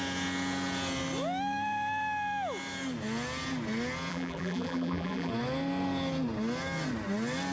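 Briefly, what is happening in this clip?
Ski-Doo Summit 850 snowmobile's naturally aspirated two-stroke twin running hard under load while climbing in deep snow.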